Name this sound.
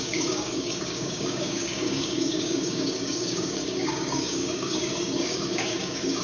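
water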